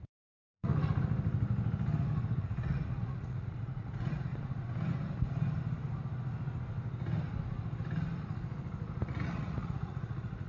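A new Hero Splendor+ motorcycle's single-cylinder engine idling steadily, starting about half a second in. One sharp knock about halfway through.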